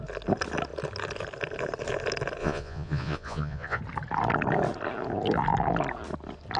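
Underwater audio: water gurgling and bubbling, with scattered irregular clicks and crackles.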